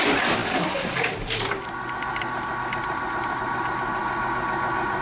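VHS cassette going into a video recorder: a quick run of mechanical clicks and clatter from the loading mechanism, then a steady hum with hiss from the deck, and a sharp click near the end.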